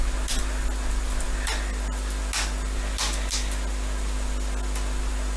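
Computer keyboard keys clicking at an uneven pace, about half a dozen separate keystrokes, over a steady low hum.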